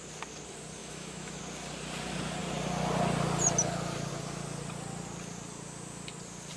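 A motor vehicle passing by: its engine hum swells to a peak about three seconds in, then fades away.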